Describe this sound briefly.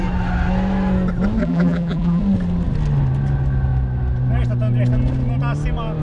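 Citroën Saxo Cup race car engine heard from inside the cabin, running hard under load.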